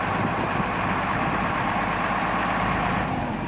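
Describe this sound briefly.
International DT360 inline-six diesel engine of a 1989 International 1754 truck running steadily as the truck moves about.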